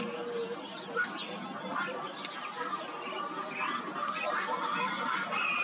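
Morning birdsong: many birds chirping and calling over one another in short high notes. A rooster begins to crow near the end, its long held note the loudest sound.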